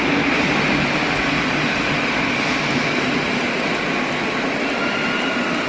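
Double-deck regional train pulling slowly into a platform under a large station hall: a steady rumble and hiss, with a faint high squeal coming in near the end as it brakes.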